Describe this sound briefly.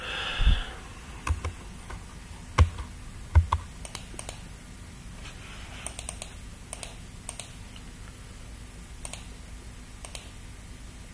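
Computer keyboard keys and mouse buttons clicking at irregular intervals, with short runs of typing as values are entered into pattern-drafting software.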